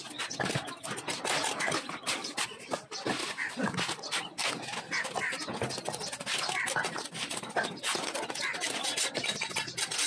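Masonry trowel working wet mortar on a brick wall: irregular scrapes and short taps of steel on mortar and brick.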